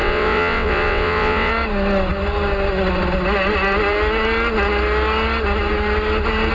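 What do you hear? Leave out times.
The TM 125cc two-stroke engine of a racing shifter kart at race pace, heard onboard.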